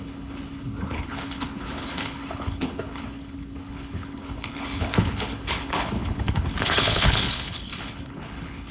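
Puppies wrestling on a tile floor: claws clicking and scrabbling on the tiles, growing busier as the play goes on, with a louder scuffling burst lasting about a second near the end.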